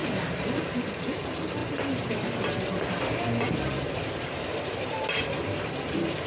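Chicken drumsticks sizzling in caramelised sugar in a metal pot as they are stirred and turned with a wooden spoon, browning for a brown stew. The spoon knocks against the pot several times, loudest about five seconds in.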